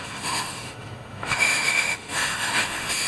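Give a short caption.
Aerosol carburetor cleaner hissing out through its straw, used to soak the carburetor parts. It comes first in several short bursts.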